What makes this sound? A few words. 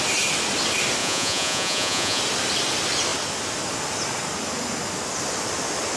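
birds and insects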